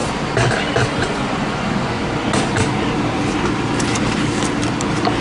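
A few sharp knocks and clicks of things being handled on a workbench, in two pairs about two seconds apart followed by fainter ticks, over a steady low hum of room tone.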